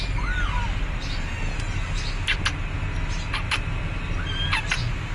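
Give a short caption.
Kitten meowing a few times, thin cries that rise and fall in pitch, with several short sharp clicks in between, over a steady low background rumble.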